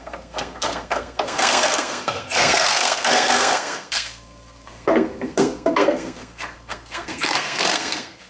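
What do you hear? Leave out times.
Work on car body hardware: quick ratchet-like clicking.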